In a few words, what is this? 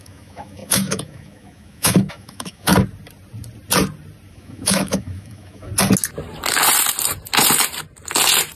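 slime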